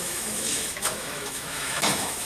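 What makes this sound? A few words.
robot shooter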